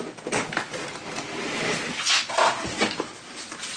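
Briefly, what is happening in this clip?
Paper cookbooks and booklets being handled: irregular rustling and light taps as they are shuffled and set down.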